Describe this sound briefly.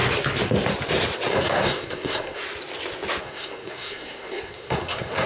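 Plastic packing straps around a cardboard box being cut through with a knife one after another: an irregular string of sharp snaps and clicks, with the cardboard being knocked and handled in between.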